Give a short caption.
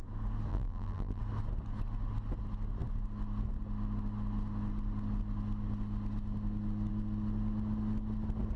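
R53 Mini Cooper S's supercharged 1.6-litre four-cylinder with a straight-piped exhaust, droning steadily while cruising, heard from inside the cabin.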